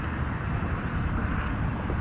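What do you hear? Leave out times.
Steady rush of passing road traffic.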